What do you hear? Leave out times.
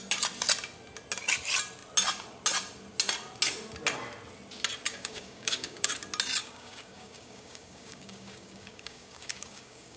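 Metal spatulas clacking and scraping on a hot iron griddle as fried rice is chopped and stir-fried.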